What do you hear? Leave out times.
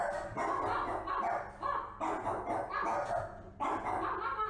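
French Bulldog barking in a run of repeated, drawn-out barks with short pauses between them.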